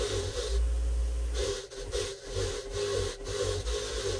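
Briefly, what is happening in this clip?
Lynus bench grinder's spinning wire wheel scrubbing rust off a small coil spring held in pliers: a steady harsh scraping over the motor's hum.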